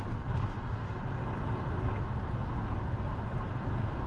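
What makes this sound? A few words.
traffic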